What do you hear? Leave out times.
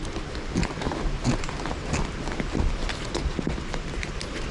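Close-up handling noise of packing a bicycle: bag fabric rustling, cords being pulled through and tied, and light clicks and knocks from buckles and the metal rear rack.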